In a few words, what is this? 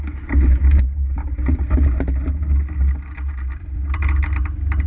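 wind noise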